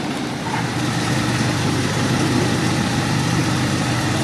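Fire engine idling with a steady low hum.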